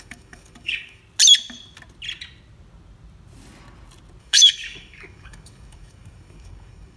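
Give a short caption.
Parrots calling: a dense burst of high chattering.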